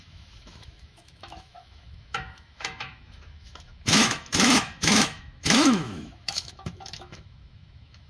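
Cordless power tool motor run in four short trigger bursts, about four to six seconds in, its pitch rising and falling with each burst, during tie rod replacement on a truck's front end. Before the bursts come a few light clicks and clanks of tools.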